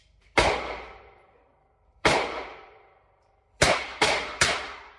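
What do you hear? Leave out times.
Glock 30S .45 ACP pistol being fired: about nine shots at uneven intervals, the last several coming quicker. Each shot rings briefly off the walls of an indoor range booth.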